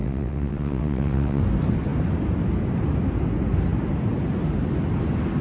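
Steady low rumble of seaside ambience: surf and wind noise with no distinct events, and two faint short high chirps about four and five seconds in.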